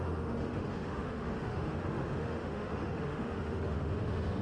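Vehicle engines running at close range: a heavy tipper truck's diesel engine alongside a slow-moving motorbike, a steady low hum under an even rush of noise.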